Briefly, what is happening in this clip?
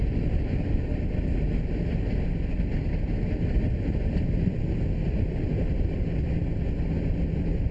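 After a quieter start.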